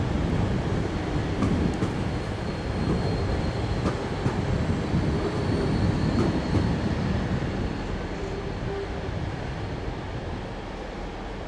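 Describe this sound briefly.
Train rolling over station tracks, its wheels clicking over rail joints and points, with a faint high squeal from the wheels now and then.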